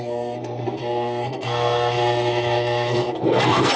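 Brother Strong & Tough ST371HD sewing machine running steadily, stitching through folded denim in a few runs with brief pauses. It stops about three and a half seconds in, and a rising whoosh follows.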